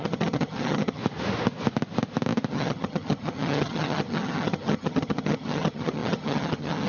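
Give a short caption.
Daytime fireworks.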